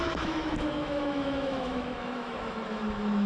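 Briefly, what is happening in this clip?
Zipline trolley pulleys whining along the steel cable.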